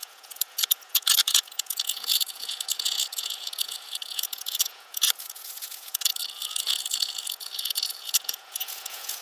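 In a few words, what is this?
metal parts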